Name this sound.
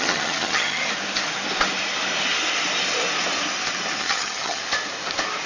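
diesel train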